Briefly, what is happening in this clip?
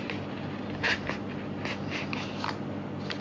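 A paper envelope being handled and opened and a card slid out of it: a series of short, dry paper rustles and scrapes.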